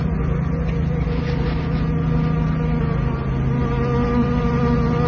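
Honey bees buzzing as they fly in and out of a hive entrance, a steady hum.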